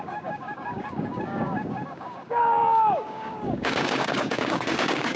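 A flock of geese calling and honking, with one loud, long honk that drops in pitch at its end about halfway through. Then, about four seconds in, a volley of shotgun fire from several hunters at once: about two seconds of rapid, overlapping shots.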